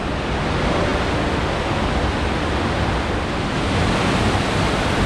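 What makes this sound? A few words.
waterfall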